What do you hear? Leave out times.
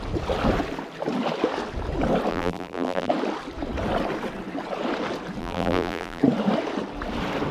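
Shallow creek water splashing and gurgling around a kayak as it is waded and pulled upstream, with some wind noise on the microphone.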